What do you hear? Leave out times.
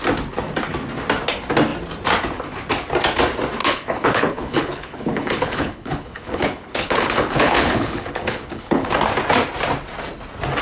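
Cardboard box being handled and opened: many irregular rustles, scrapes and light knocks as the flaps are pulled back and the box is slid off a plastic-wrapped packing tray.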